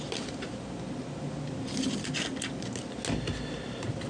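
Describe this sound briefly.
Trading cards and a clear plastic card sleeve being handled: faint rustling and sliding.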